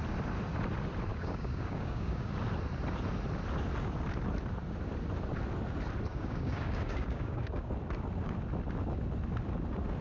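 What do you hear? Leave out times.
Heavy wind buffeting on a head-mounted camera's microphone while riding a scooter at speed, loud and steady, mixed with the scooter's road and engine noise.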